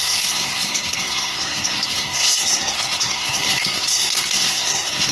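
Whole spices tipped into hot oil in a steel bowl over a wood fire, sizzling and crackling in short bursts, the loudest near the end.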